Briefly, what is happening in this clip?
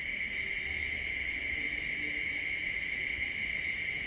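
Night insects chirring in a steady, high-pitched chorus that never breaks.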